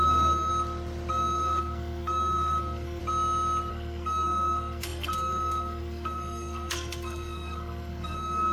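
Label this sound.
backup alarm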